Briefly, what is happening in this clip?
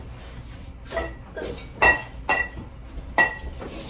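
Glass bottles clinking against each other as they are handled and set down.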